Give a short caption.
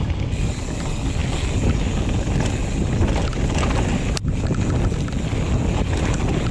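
Wind buffeting a GoPro Hero 7's microphone over the rumble of a Giant Trance X 29 mountain bike's tyres on a rough trail descent at speed.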